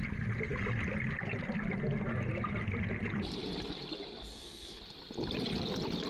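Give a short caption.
Scuba breathing through a regulator underwater.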